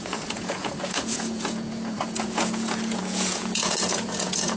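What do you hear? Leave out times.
Scattered clicks and knocks of plastic and metal parts as the print mechanism of a Canon MP287 inkjet printer is unfastened and worked out of its chassis.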